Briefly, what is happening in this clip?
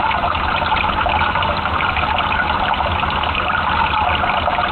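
Steady trickling of running water, with a faint low hum underneath.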